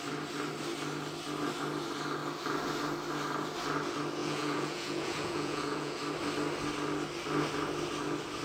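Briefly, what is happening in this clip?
Drum coffee roaster running steadily during a dark roast: a constant low motor and fan hum with the beans tumbling in the turning drum.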